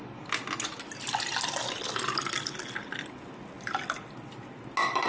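Watermelon juice poured from a bowl into drinking glasses, splashing and trickling, with a few sharp knocks later on, the loudest near the end.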